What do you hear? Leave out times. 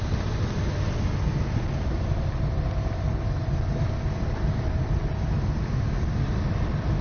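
Car cabin noise while driving: a steady low rumble of engine and tyres on the road.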